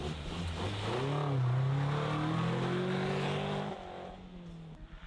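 2022 Suzuki Jimny's 1.5-litre 16-valve four-cylinder engine revving as the car accelerates away, its pitch climbing for about three seconds, then dropping suddenly about three and a half seconds in as the revs fall away.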